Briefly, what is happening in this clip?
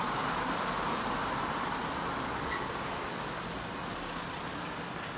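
A motor vehicle passing by.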